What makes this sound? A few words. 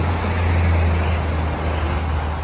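traffic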